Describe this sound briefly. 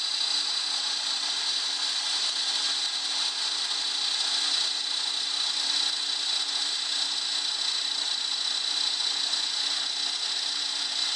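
Router motor serving as the spindle of a small CNC milling machine, running at speed with a steady high whine as its bit cuts a workpiece held in a vise.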